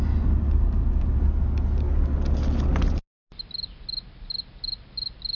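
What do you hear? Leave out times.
Road and engine noise inside a moving pickup truck's cab, a loud steady low rumble with a few handling clicks.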